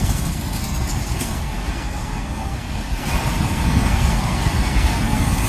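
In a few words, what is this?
freight train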